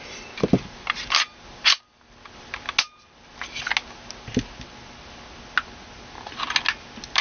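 Sharp, separate clicks and snaps of a CZ P10C polymer-frame pistol being handled for takedown as its magazine and slide are worked. The loudest click comes about two and a half seconds in.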